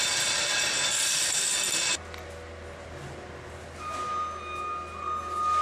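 Steady construction-site machinery noise with several whining tones, cutting off abruptly about one and a half seconds in. After that only a quieter low hum remains, with a faint steady tone near the end.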